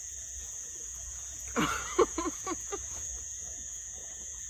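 Steady high-pitched insect chorus. About two seconds in comes a brief cluster of voice-like sounds, the loudest moment.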